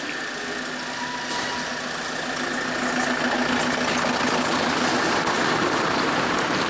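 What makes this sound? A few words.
vehicle engine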